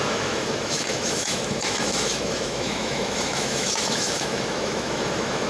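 Cardboard ink-cartridge packs being handled and swapped, with a cluster of sharp clicks and taps about half a second in and two more about three and a half seconds in.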